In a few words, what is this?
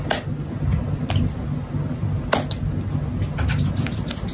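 cat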